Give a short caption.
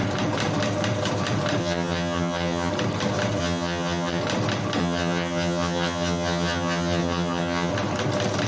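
Bakery spiral dough mixer running steadily, its motor humming and the hook and bowl giving a fast, even rattle as it works a large batch of bread dough that is still shaggy and floury, early in the mix.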